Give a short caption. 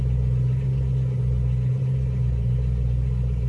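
BMW E92 M3's 4.0-litre V8 with an iPE F1 valved exhaust idling steadily while warming up after a cold start, heard from inside the cabin.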